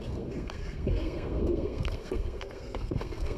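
Stunt scooter wheels rolling on concrete with a steady low rumble. Several sharp clicks and knocks from the deck and bars come through it as a double fingerwhip is thrown and landed, the strongest a little after two and a half seconds in.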